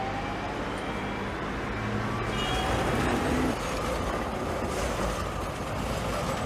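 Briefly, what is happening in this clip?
Electric street tram running past on its rails.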